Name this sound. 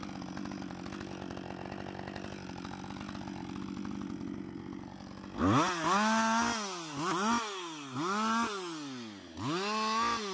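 chainsaw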